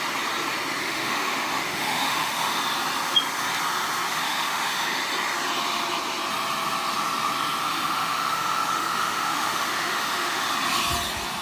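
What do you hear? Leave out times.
Handheld hair dryer blowing air onto hair.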